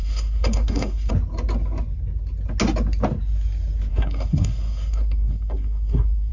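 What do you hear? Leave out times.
Pliers twisting bare copper ground wires together at a metal electrical box: scattered small metallic clicks and scrapes over a steady low hum.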